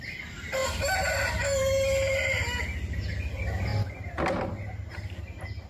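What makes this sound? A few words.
rooster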